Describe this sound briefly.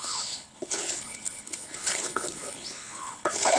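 Flat spatula stirring and turning chunks of potato and drumstick in a metal karai, with irregular scrapes and short knocks against the pan.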